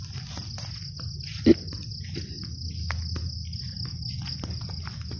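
Steady high-pitched insect drone, like crickets, with the footsteps and rustle of someone walking through long grass and weeds, and one louder step or snap about one and a half seconds in.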